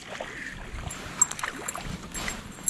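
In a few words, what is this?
fishing reel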